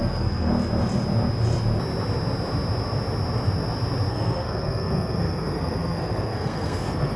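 Steady rumble of a tram running along its rails, heard from inside the passenger cabin, with a thin steady high whine over it.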